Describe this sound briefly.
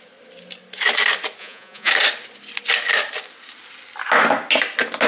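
Salt being ground from a hand-held salt mill over a glass bowl of salad greens.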